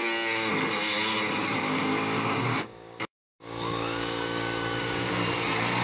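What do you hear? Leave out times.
Pneumatic body-cutting air tool running in bursts as it cuts a hole through sheet-metal fender.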